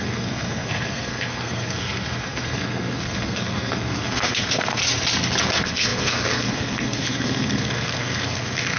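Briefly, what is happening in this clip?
Light, scattered crackling and crunching of a small child's bicycle tyres rolling over a driveway strewn with grit and dry leaves.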